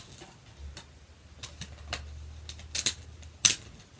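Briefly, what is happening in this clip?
Handling noise: scattered sharp clicks and taps of disc cases and packaging being handled.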